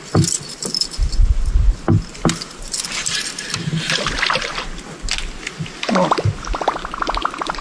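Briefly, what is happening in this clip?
Handling noises in a fishing kayak.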